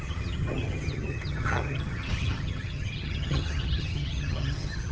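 Small birds chirping, many short calls, over a steady low outdoor rumble.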